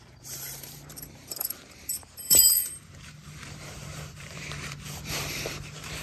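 Nylon tent fabric of a bivy tent rustling and scraping as it is handled and set up, with one sharp, ringing clink about two seconds in.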